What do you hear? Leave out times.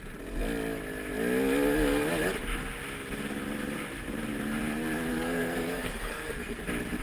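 Off-road motorcycle engine revving up and down in repeated surges, its pitch rising and falling as it is ridden through the gears.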